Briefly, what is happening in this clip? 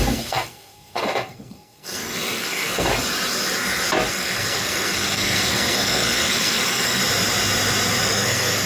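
A few knocks and clatters.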